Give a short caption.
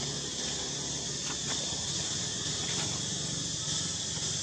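Steady outdoor insect chorus: an even, high hiss with a low steady hum beneath it and a few faint clicks.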